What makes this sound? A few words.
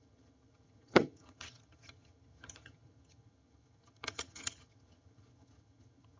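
plastic bag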